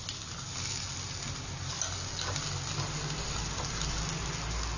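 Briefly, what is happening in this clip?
Bezdirme meat patties and çöp şiş skewers sizzling steadily on an electric grill, with a few light clicks of metal tongs against the wire grate as the patties are turned.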